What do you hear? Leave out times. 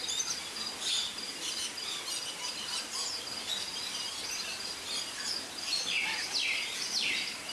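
Forest ambience: a high, steady insect trill that does not let up, with birds calling over it in several bursts of quick calls.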